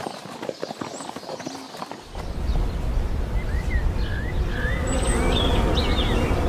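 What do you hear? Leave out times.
Small birds chirping and singing over an outdoor background of noise.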